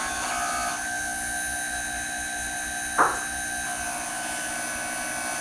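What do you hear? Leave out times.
Jooltool sharpening system's motor running with a steady high whine.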